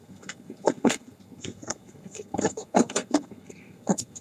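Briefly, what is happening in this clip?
Lop-eared rabbit grooming, licking and nibbling at its forepaws and face.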